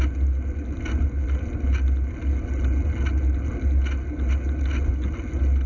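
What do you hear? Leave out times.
Wind rumbling and buffeting on the camera microphone while cycling along a road, with road noise and frequent light clicks and knocks from the ride.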